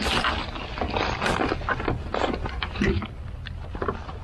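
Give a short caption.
A clear plastic motorcycle windscreen being handled on bubble-wrap packing: irregular small clicks, taps and crinkles as rubber well nuts are pressed into its mounting holes.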